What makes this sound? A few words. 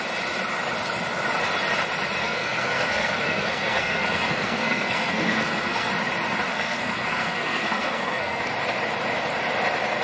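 passenger train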